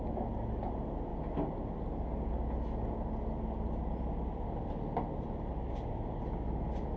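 A boat's engine running steadily, a low hum under a muffled rush, with a few faint clicks.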